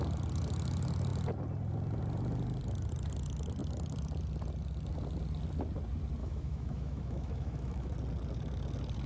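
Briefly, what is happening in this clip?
Motorcycle engines running steadily with a deep, low sound, heard close up from a motorcycle riding in a group.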